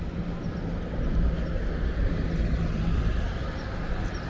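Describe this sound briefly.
A motor vehicle passing over steady street noise.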